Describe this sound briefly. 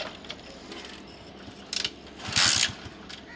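Motorcycle being kick-started: a few light clicks.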